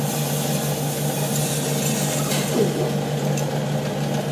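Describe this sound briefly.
Old microwave oven.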